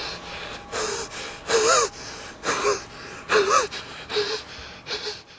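A man sobbing: a run of ragged gasping breaths, with wavering cries about one and a half, two and a half and three and a half seconds in, cut off suddenly near the end.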